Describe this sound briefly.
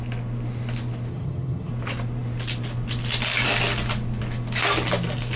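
Foil wrapper of a Panini Prizm trading-card pack crinkling and tearing open in the hands.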